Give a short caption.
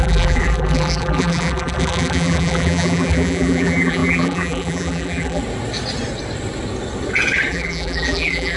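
Small birds chirping in short, scattered calls over steady low outdoor background noise.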